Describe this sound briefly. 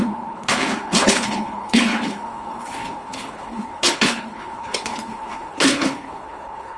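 Steel machete blade knocked against a stainless steel plate.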